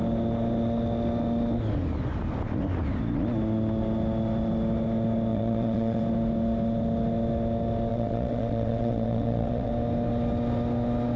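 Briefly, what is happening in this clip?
Motorcycle engine running steadily at highway cruising speed.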